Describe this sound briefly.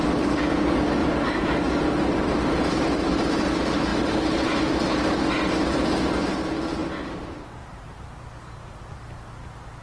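Diesel locomotive engine running steadily at idle, with a constant low hum.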